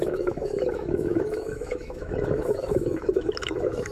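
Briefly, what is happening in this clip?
Underwater sound picked up by a diving camera: water moving and gurgling around the housing, with a wavering low hum and scattered clicks.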